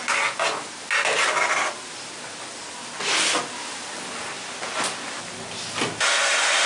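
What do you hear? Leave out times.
Metal offset spatula scraping and smoothing ice cream in an aluminium baking tray, a series of short strokes.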